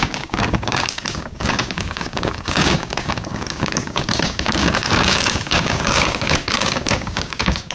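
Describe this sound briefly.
Stiff plastic dog-food bag being crumpled and torn open by hand.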